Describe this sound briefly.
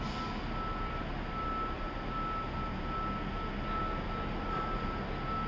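Diesel coach bus running and moving off slowly, its engine a steady rumble, with short hisses of released air from the air brakes several times.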